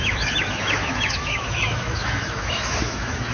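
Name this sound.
birds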